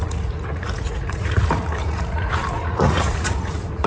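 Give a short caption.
Wooden spoon stirring thick, creamy penne pasta in a stainless steel pot: wet squelching and slopping, with irregular sharp knocks of the spoon against the pot.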